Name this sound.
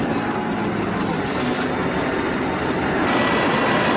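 tractor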